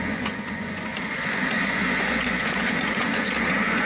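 Num Noms Silly Shake Maker toy mixing a blend in its plastic cup: a faint, steady low rumble with small scattered clicks.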